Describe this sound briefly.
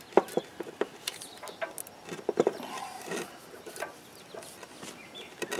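Scattered clicks, knocks and rattles of hands working a steel winch cable, a swivel hook and plastic zip ties on a wooden bench.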